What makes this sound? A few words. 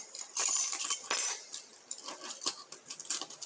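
keys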